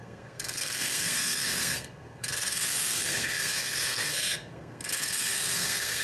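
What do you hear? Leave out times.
Turning tool cutting into a spinning MDF disc on a wood lathe.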